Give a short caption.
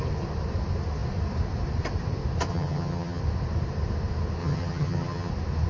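Steady low rumble and rush of cabin noise on a Boeing 777 flight deck.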